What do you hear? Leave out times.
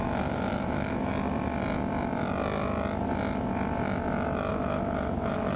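Yamaha sport quad engines running hard at speed, the engine note rising and falling with the throttle.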